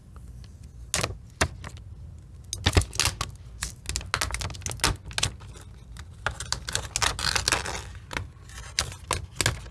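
Scattered sharp clicks and taps of a Samsung Galaxy Z Fold 3 being handled, with its black protective film sheets being pulled off and set down, and a soft plastic rustle a little past the middle.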